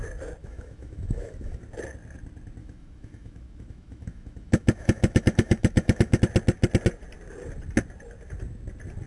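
Paintball marker firing a fast string of about twenty shots at roughly nine a second, then one more shot about a second later. Before the shots there is rustling and thumping as the player moves into cover.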